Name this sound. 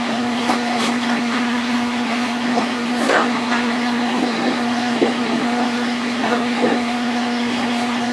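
clamps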